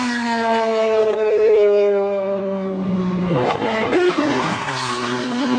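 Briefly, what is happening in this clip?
Renault R.S. 01 race car's twin-turbo V6 accelerating hard through the gears, its pitch climbing and dropping at each upshift over and over, with a few sharp cracks at gear changes.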